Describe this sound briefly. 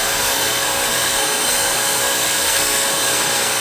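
Electric pressure washer rinsing a car windshield.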